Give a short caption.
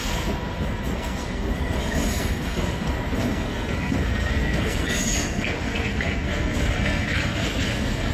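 Intermodal container freight train hauled by an E494 electric locomotive rolling past.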